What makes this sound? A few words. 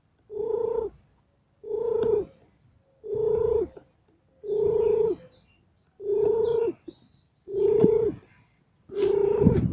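cat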